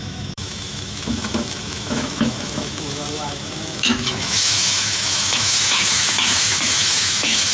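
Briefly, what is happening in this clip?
Mie Aceh noodles and beef frying in a large wok, sizzling while a metal spatula stirs and tosses them.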